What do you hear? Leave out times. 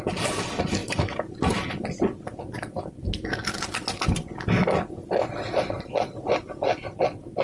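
Crisp deep-fried puri crackling as it is torn by hand, with crunchy bites and chewing in an irregular run, a few bites louder than the rest.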